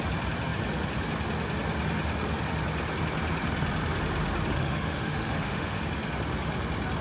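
Street traffic, with a vehicle engine running close by as a steady low rumble. Two brief high-pitched squeals sound over it.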